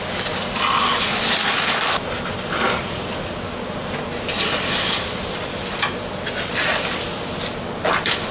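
Small plastic spreader scraping thinset mortar along a narrow backsplash channel in short strokes. The longest stroke comes at the start, another a few seconds later, and several brief scrapes follow.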